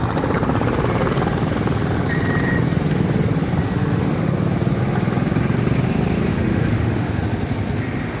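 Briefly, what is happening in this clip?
Street traffic on a flooded road: a steady rush of vehicle engines and wheels moving through water.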